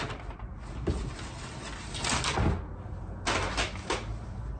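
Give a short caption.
Crisp taffeta fabric and tissue paper rustling in several bursts as a dress is lifted out of its box and unfolded.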